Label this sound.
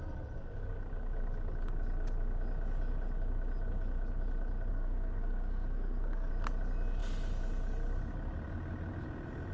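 bus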